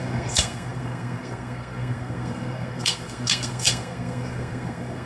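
Handheld lighter being flicked: four sharp clicks, one about half a second in and three in quick succession a few seconds later, the last of them lighting the flame.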